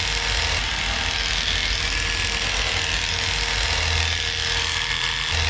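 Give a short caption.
Heiniger electric grooming clipper running with a steady hum as it shaves through a dog's heavily matted coat.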